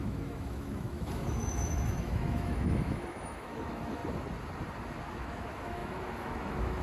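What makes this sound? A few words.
traffic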